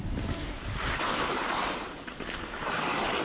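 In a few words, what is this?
skis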